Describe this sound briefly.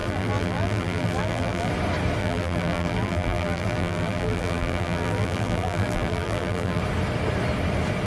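Niagara Falls roaring steadily, an even rush of falling water that never changes, with indistinct crowd voices underneath.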